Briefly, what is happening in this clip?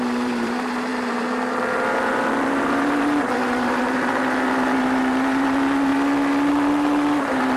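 Onboard engine note of a 1170 cc P&M Kawasaki inline-four race motorcycle running hard at around 8,000 rpm, heard from behind the fairing.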